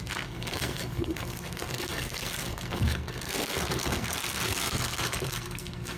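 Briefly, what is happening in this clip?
Clear plastic wrapping bag crinkling and rustling as a sneaker wrapped in it is handled and pulled out.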